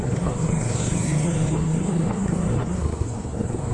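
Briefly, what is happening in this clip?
Motorcycle engine running steadily close by.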